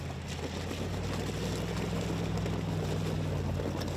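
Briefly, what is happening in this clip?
Mercedes-Benz G-Class twin-turbo V8 crawling over loose rock at low revs, its pitch rising and falling several times as the throttle is worked, with a rough noise of tyres on stones.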